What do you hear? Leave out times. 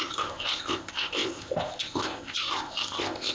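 Close-miked eating sounds: a person chewing and biting.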